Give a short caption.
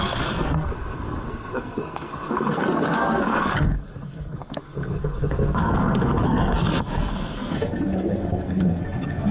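Scuba diver breathing through a regulator underwater.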